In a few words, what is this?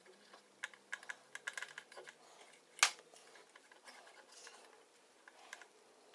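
cotton swab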